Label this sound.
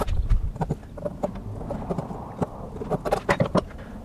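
file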